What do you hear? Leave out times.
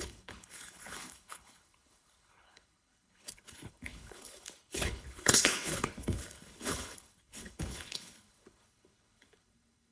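Glossy slime mixed with clay and glitter being squeezed and kneaded by hand, giving rapid sticky crackling clicks. The crackling comes in three spells.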